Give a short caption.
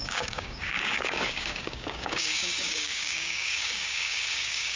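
Camp cooking sounds over several cuts.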